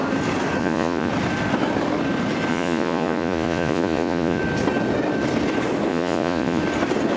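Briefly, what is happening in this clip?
Double-stack intermodal freight train's container well cars rolling past at speed: a steady rumble and clatter of steel wheels on rail, with a thin high ringing tone coming and going.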